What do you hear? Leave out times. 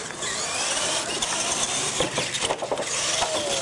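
Radio-controlled monster trucks driving and revving over turf and ramps, their motors and gears whining up and down in pitch.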